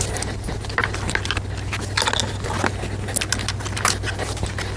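Scattered small clicks and rattles of hands handling motorcycle handlebar parts: the switch housing, plastic handguard and control cables, at irregular moments. A steady low hum runs underneath.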